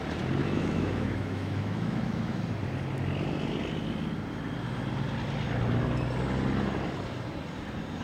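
Pickup truck towing an enclosed cargo trailer drives past at low speed and pulls away, its engine running steadily with a low hum that swells a couple of times.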